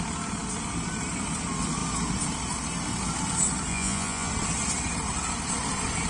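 SAME Greaves 503 tractor's diesel engine running steadily under load, driving a rotary sugarcane trash cutter that shreds dry cane leaves on the ground; a dense, even mechanical noise.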